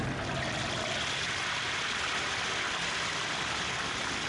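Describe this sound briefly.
Busy street ambience: voices talking over a steady noise and engine hum.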